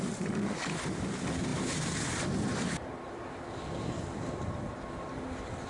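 Wind buffeting the camera microphone, a loud rushing noise that cuts off abruptly about three seconds in. A quieter steady rumble with a faint hum follows.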